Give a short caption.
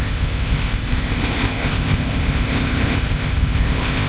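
Heavy racing trucks' turbo-diesel engines running in a pack at rolling speed, heard from on board. It is a steady, loud, low drone whose pitch shifts a little.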